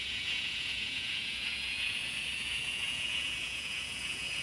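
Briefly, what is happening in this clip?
Arnold 2960 N-scale electric railcar model running on its track, with its custom DCC sound decoder and motor giving a steady, high hiss and whir.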